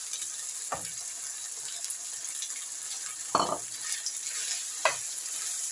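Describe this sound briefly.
Chicken and tinned tomatoes sizzling in a frying pan on high heat, stirred with a spatula, with a few sharp knocks of the spatula against the pan.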